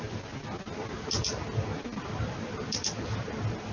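Two faint computer mouse clicks, each a quick double tick, about a second and a half apart, over near silence.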